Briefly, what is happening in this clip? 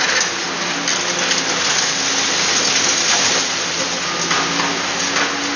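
Demolition machinery at work: the diesel engines of a hydraulic excavator and a skid-steer loader run steadily while the excavator's demolition grab crunches and tears at building debris. Reversing alarms beep on and off.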